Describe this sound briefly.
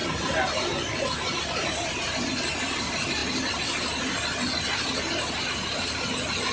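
Bus engine idling low and steady, heard from inside the cabin, with people talking indistinctly in the background.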